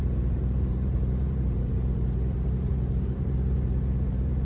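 Semi truck's diesel engine running steadily at cruise, heard inside the cab with tyre and road noise, its pitch holding level.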